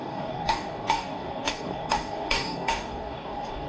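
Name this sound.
hammer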